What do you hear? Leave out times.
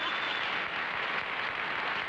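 Studio audience applauding steadily, greeting the panel's correct guess of the mystery guest.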